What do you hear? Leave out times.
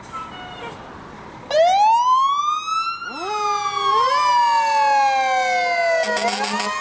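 Fire engine running in the firehouse bay.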